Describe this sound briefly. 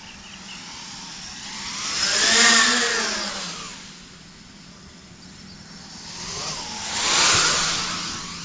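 A 7-inch FPV quadcopter flying on four 3D-printed eight-blade propeller hubs (32 DALPROP folding blades). Its motor and propeller whine swells and rises.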